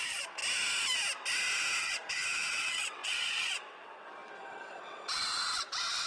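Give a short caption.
Mouth-blown predator call for luring predators, held in cupped hands and blown in a series of loud, drawn-out squealing cries, about six in a row.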